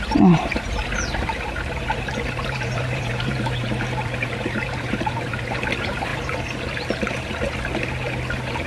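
Shallow stream water trickling steadily. About half a second in, a person makes one short vocal sound.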